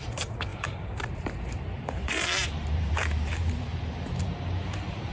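Wind rumbling on a phone microphone, with light scuffs of shoes on gritty pavement and one short, loud breathy burst about two seconds in.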